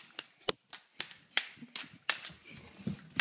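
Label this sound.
taps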